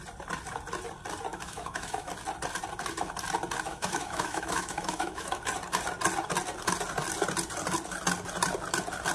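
Wire balloon whisk beating cake batter of egg, sugar and oil in a stainless steel bowl: rapid, even clicking of the wires against the bowl, starting just after a short quiet moment.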